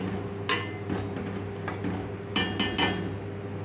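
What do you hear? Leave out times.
Metal perforated ladle stirring and knocking against the sides of an aluminium cooking pot: a run of clinks and clanks with a short metallic ring.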